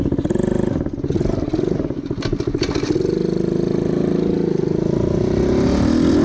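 Small quad ATV's engine running while being ridden, easing off briefly about a second in, then holding steady before its pitch rises near the end as it speeds up.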